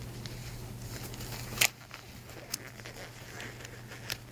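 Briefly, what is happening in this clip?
Nitrile exam gloves being pulled on and adjusted.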